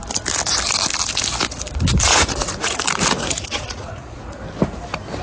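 Trading card pack wrapper crinkling and tearing as it is handled and opened for about four seconds, then quieter handling of the cards with one sharp tap about four and a half seconds in.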